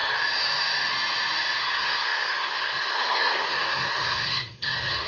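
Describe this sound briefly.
Small portable radio switched on and hissing with static between stations while it is tuned.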